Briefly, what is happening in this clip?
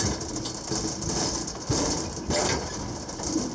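Gelmerbahn funicular car running down its steep track: steady running noise with irregular knocks and creaks as the car shakes on the rails.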